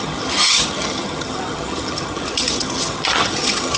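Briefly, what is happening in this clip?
Light plastic clicks and a short rustle of wrapping as a needle is unwrapped and fitted onto a large plastic syringe, with scattered clicks through the handling.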